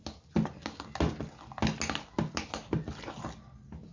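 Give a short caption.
Metal spoon stirring and scraping through a stiff, crumbly yeast dough as flour is worked in.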